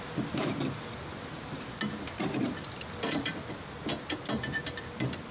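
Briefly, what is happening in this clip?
Wrenches clicking and clinking on a steel popper target's bolt and base as the bolt is tightened: scattered light metal clicks.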